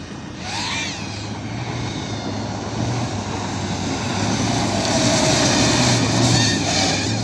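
Toyota Hilux rally pickup's engine running hard as it races along a loose desert dirt track, with a rush of tyre and gravel noise. It grows louder as the truck comes close and is loudest about two-thirds of the way through.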